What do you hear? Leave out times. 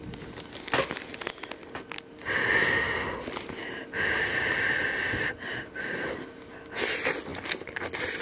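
Close-up sounds of eating nyuumen, thin sōmen noodles in hot broth: chewing and slurping, with several longer slurps and many small clicks and taps.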